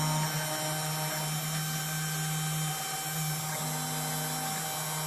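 Small hobby CNC router's spindle motor running with a steady whine while its 20-degree V-bit cuts a solder-stencil pattern into a Mylar sheet. A second, slightly higher tone joins in twice for about a second.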